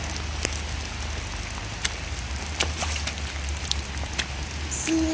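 Steady patter of rain with scattered sharp ticks of drops and a low rumble underneath.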